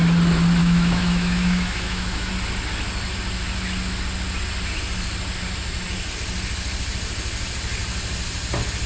馬武督, Mawudu, Guanxi Township - Evening in the mountains
Evening in the mountains, Cicadas and birds
Hsinchu County, Taiwan, August 2017